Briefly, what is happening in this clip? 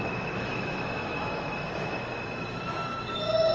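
New York City subway train running on the rails.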